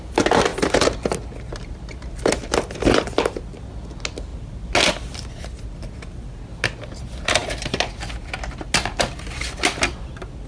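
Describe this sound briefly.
Plastic VHS cassettes and clamshell cases being handled: irregular sharp clicks and clacks of hard plastic, with short bouts of plastic rustling and creaking between quieter gaps.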